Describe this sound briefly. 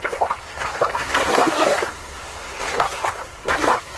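Water splashing and sloshing in short, irregular bursts throughout.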